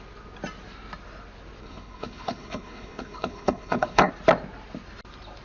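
Heavy machete-like knife chopping and trimming the end of a thin bamboo strip on a wooden block: a run of about a dozen sharp wooden knocks, the loudest two near the end of the run.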